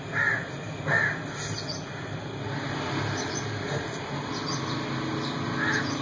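A bird calling, with two short calls in the first second or so and two more near the end.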